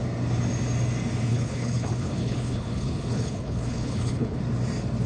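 Industrial hose-fed steam iron being worked over wool suit trousers: a steady hiss of steam with the rub of the iron's sole on the cloth, over a constant low hum.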